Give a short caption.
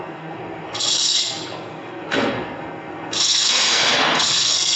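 A large 1966 Poreba TR-70B engine lathe running with a steady hum while its carriage and feed controls are worked. Several metal clunks and loud rattles come through.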